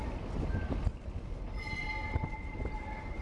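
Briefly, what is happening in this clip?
Narrow-gauge train carriage running along the track with a steady rumble, while the wheels squeal in high tones that come and go.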